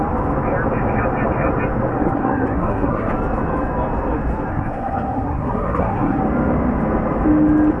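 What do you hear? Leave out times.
Police cruiser's siren wailing slowly up and down over heavy road and engine noise inside the car at highway speed.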